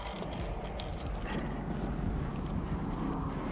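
Steady wind buffeting a body-worn camera's microphone, a dense low rumble with a few light clicks in the first second.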